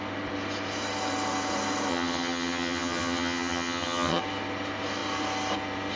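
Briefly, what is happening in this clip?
Wood lathe running with a steady motor hum while a turning tool cuts the spinning wood blank, giving a scraping, hissing cut that swells and eases as the tool takes its passes.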